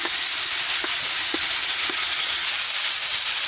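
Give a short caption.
Mushrooms and diced vegetables sizzling in hot oil in a frying pan.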